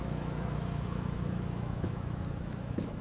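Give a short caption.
Steady outdoor background noise: a low rumble and hiss under a thin, steady high whine.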